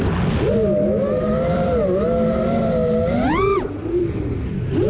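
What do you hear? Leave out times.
FPV racing quadcopter's brushless motors whining, their pitch rising and falling with the throttle, over wind rushing past the onboard microphone.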